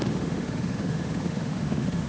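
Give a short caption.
Helicopter running steadily: a constant engine and rotor noise with a thin, steady high whine above it.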